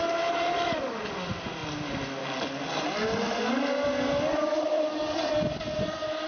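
Large twin-motor brushless RC speedboat running at speed, its electric motors and propellers giving a high whine. The pitch drops about half a second in, climbs again around two and a half to three and a half seconds in, then holds.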